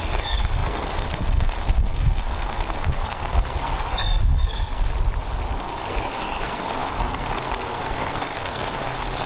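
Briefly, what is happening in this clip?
Seafood sauce with mussels, clams and shrimp simmering in a cast iron skillet: a steady sizzling, bubbling hiss.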